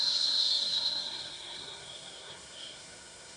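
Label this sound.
breathing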